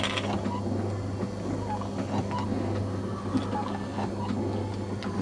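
Steady low mechanical hum with faint, irregular clicks and ticks over it, and a short rustle right at the start.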